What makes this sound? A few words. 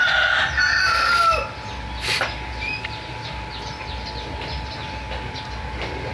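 rooster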